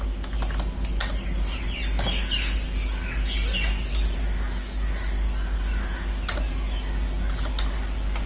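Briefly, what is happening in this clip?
Scattered keystrokes on a computer keyboard as a line of code is typed, with birds chirping in the background and a steady low hum underneath.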